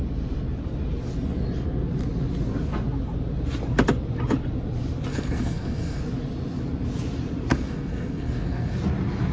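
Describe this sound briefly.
Steady low rumble of a car's engine and road noise heard from inside the cabin.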